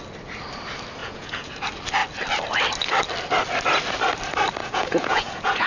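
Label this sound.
dog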